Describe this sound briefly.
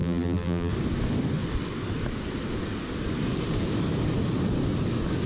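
Ocean surf breaking and washing up the beach, mixed with wind buffeting the microphone.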